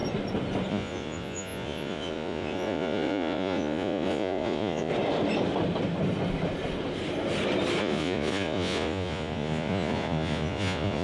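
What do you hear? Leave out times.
Long freight train of covered wagons rolling past close by.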